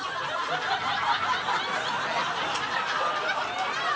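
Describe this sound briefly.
Audience laughing together, a steady mass of many people's chuckles and laughs.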